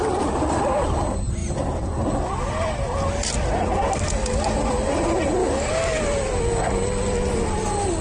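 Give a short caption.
Electric motor and gears of a scale RC crawler whining, the pitch rising and falling with the throttle as it crawls over rough ground.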